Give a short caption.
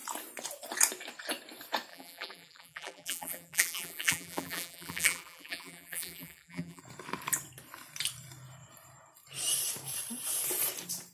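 Close-up eating sounds of kerupuk basah (temet), a soft, chewy fish cracker: wet chewing, biting and mouth smacks in an irregular run of clicks.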